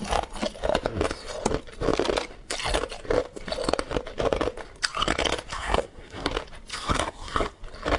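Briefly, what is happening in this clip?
A person biting and chewing a frozen block of crushed ice: loud, rapid, crackly crunches follow one another densely with no real pause.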